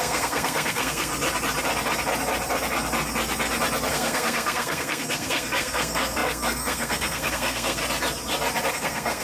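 A dog panting steadily, about four breaths a second.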